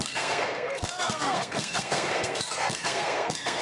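Gunfire from many firearms on a shooting range: irregular, overlapping shots with ringing echoes, and a voice shouting briefly about a second in.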